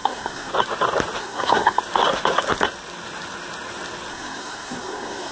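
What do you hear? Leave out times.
Barbecue-sauced pork spare ribs just out of the broiler, crackling and popping on a hot broiler pan.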